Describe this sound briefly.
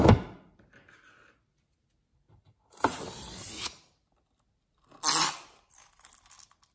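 Rubber balloon filled with slime being handled and squeezed over a glass bowl.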